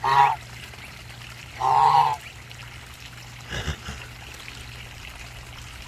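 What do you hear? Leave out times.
Waterfowl honking.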